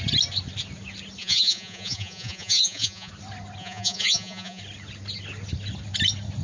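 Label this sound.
parrots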